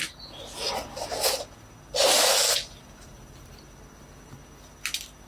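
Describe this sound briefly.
Fingers working the gritty, gravelly soil in a bonsai pot: small stones clicking and crunching.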